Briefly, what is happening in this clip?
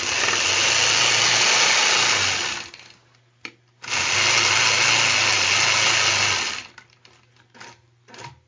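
A longarm quilting machine stitches along a ruler in the ditch around a quilt block.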